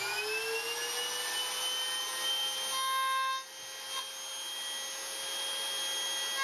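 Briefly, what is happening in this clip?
A 65 mm router motor on a pantorouter spins up to a steady high whine.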